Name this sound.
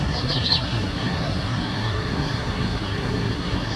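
bird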